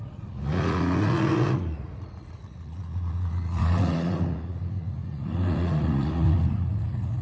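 Monster truck engine revving hard three times, each rev rising in pitch and falling back, then settling into a steady run near the end.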